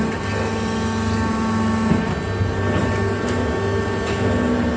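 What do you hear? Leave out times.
Steady electrical machinery hum made of several fixed tones over a low, pulsing drone, with a few faint sharp ticks.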